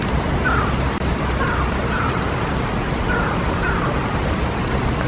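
A bird calling in the distance: faint short calls, mostly in pairs about half a second apart, over a low steady rumble.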